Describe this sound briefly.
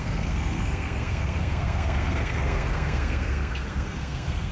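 Heavy diesel engine of earthmoving equipment running steadily with a deep low hum.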